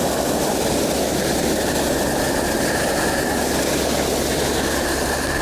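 Water rushing steadily from a fire hydrant through a 2.5-inch Hose Monster flow diffuser, spraying onto the pavement while the hydrant is being closed slowly to avoid water hammer. A faint high whistle joins about one and a half seconds in.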